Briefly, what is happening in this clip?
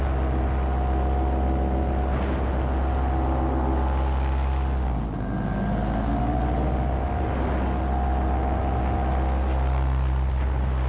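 A paramotor's engine and propeller drone steadily in flight.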